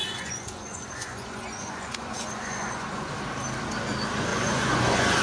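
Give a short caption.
Street traffic.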